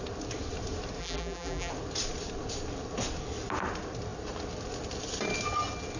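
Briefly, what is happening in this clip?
Greens-and-egg thoran still sizzling and crackling faintly in a hot frying pan.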